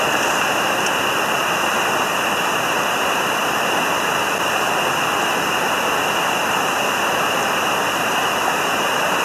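Steady, even rush of flowing water, unchanging throughout.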